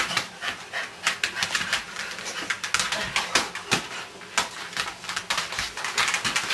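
Cocker spaniel panting, mixed with many quick, scratchy clicks.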